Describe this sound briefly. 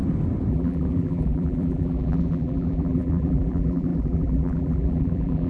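Airliner's jet engines at takeoff power, heard from inside the cabin: a loud, steady low noise as the plane climbs away from the runway.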